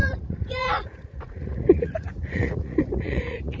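A toddler's short, high-pitched vocal calls, mostly in the first second, over a steady low rumble of wind on the microphone.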